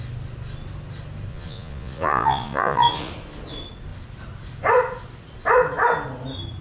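A dog barking: three short barks about two seconds in, then three more around five to six seconds in.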